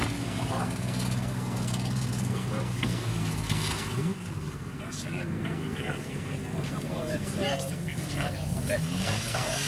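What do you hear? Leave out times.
Car engines revving up and down repeatedly with people's voices, in separate clips cut together.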